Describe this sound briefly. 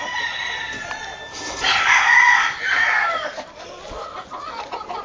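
Gamecock roosters crowing again and again, one call after another, with clucking between the crows.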